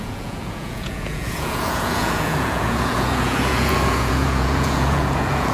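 Car engine and road noise heard from inside the cabin, a steady low hum with a wider rush that builds about one and a half seconds in, is loudest a little after the middle and eases off near the end.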